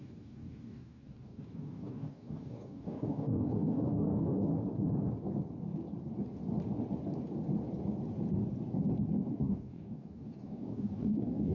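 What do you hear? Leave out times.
A long roll of thunder.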